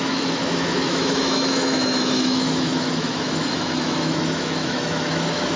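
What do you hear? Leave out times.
Riccar dual-motor upright vacuum cleaner running on carpet: a steady motor hum and whine over an even rushing of air.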